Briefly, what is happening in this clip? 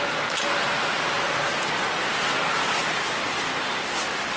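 Steady street traffic noise from passing road vehicles.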